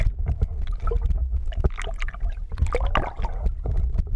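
Muffled water sound heard from just below the surface: a steady low rumble with irregular knocks, clicks and gurgles.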